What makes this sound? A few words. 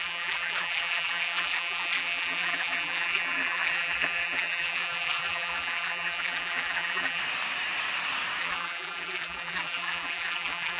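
sprayer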